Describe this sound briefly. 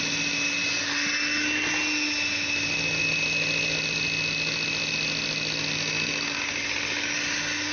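Small hand-held electric mixer running on high speed, its twin beaters whipping eggs and sugar in a glass bowl toward a foam. A steady motor whine that wavers slightly in pitch now and then.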